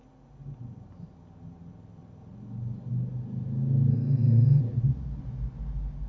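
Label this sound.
rumble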